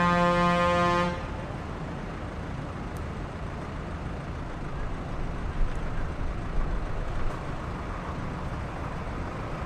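A vehicle horn sounds in two blasts, a short one and then a longer one of about a second, ending about one and a half seconds in. Afterwards there is steady outdoor background noise with a low rumble that swells about five and a half seconds in.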